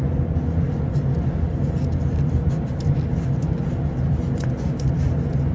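Rubber-gloved fingertips rubbing over the rusty surface of a steel bar, a run of faint scratches and small clicks from about half a second in until past the middle, over a steady low background hum.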